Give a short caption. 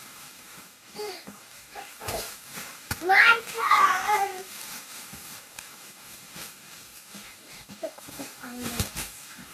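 Young children's wordless voices, rising squeals and babble, in three short outbursts.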